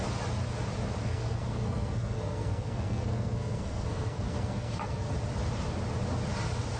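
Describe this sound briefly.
Storm at sea: wind buffeting the microphone and heavy waves crashing, over the steady low drone of a boat's engine.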